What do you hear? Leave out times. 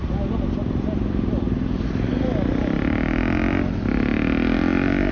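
Motorbike engines idling in city traffic at a stop light.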